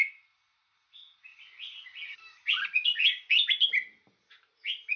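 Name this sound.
songbird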